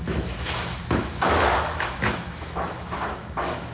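Footsteps and irregular knocks of a person walking across a hard floor in a small room, with one louder thump about one and a half seconds in.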